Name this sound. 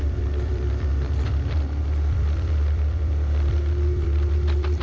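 vehicle engine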